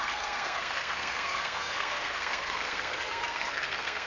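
Large theatre audience applauding steadily after a punchline.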